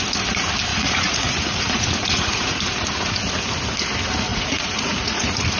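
Cabbage and potato pakoras in gram-flour batter deep-frying in hot oil: a steady sizzle with scattered crackles and pops. The fritters have been turned and the second side is frying.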